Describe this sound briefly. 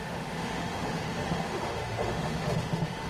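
LHB passenger coach running at speed over the track.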